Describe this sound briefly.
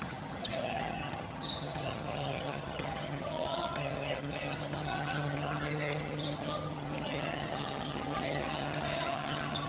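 Footballers' voices calling and shouting to each other during play, with the thuds of the ball being kicked and bouncing on a hard court.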